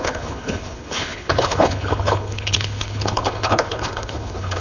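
Irregular clicks and knocks of a plastic air box housing being seated and a socket wrench turning its hold-down bolt, over a steady low hum that comes in about one and a half seconds in.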